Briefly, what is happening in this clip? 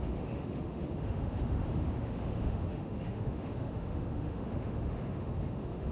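Wind buffeting the microphone, a steady low rumble.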